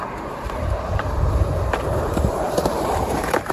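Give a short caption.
Skateboard wheels rolling over smooth concrete.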